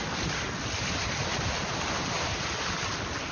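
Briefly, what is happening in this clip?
Water rushing and splashing along the hull of a sailing yacht under way, swelling and easing in uneven surges, with wind buffeting the microphone.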